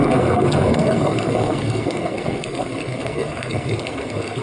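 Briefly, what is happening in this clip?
Underwater recording.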